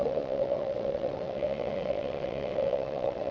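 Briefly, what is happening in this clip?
Underwater sound picked up by a compact camera in a dive housing.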